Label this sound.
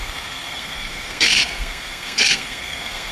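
deer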